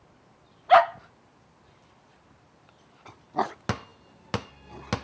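A dog barks once, a short, loud yip about a second in. Over the last two seconds come a few sharp taps about half a second apart.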